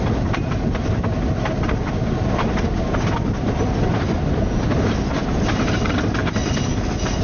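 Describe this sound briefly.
Diesel locomotive's air horn sounding several tones at once, in four blasts with short breaks between them.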